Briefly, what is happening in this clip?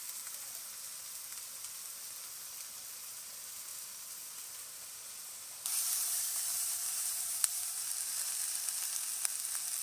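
Diced onion and green pepper sizzling in hot oil in a nonstick skillet.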